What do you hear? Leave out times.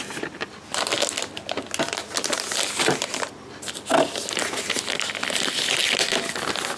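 Plastic bags and tissue-paper packing crinkling and rustling as parts are handled and lifted out of a box.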